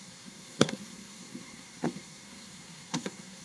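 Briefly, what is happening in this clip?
Dry sticks clicking and knocking as they are laid and snapped over a smouldering campfire.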